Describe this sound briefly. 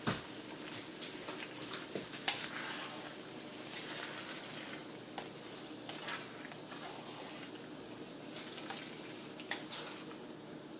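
A wooden spoon stirring thick tomato meat sauce in a hot skillet: wet squishing and simmering, with scattered light taps of the spoon against the pan, over a steady low hum.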